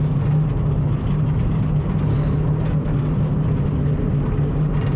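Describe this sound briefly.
Cockerill-built 1890 steam tram locomotive running along the tramway, heard from its cab.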